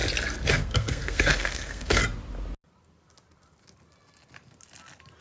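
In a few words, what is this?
slime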